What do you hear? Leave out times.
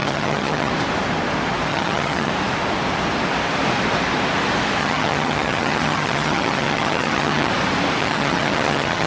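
Steady outdoor rushing noise picked up by the camera's microphone, with no distinct events.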